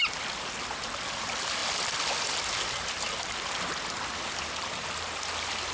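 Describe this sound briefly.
Variable oystercatchers peeping.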